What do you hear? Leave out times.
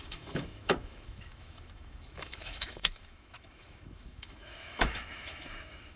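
Clicks and knocks from handling around a pickup truck.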